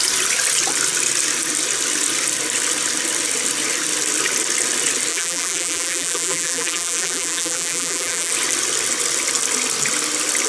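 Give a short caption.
Tap water running in a steady stream into a bathroom sink, over the part being rinsed.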